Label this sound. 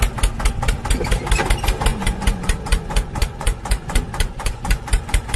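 tractor engine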